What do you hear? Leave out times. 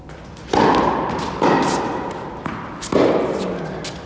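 Tennis rally: a ball struck back and forth by rackets, each hit a sharp pop that echoes through the indoor hall.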